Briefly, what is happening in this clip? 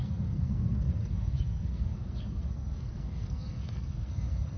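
Steady low outdoor rumble, with faint scattered bird chirps and a few faint clicks.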